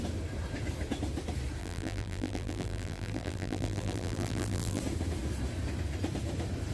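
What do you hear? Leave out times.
Freight train cars rolling past, a loud, steady rumble of steel wheels on the rails that keeps up without a break.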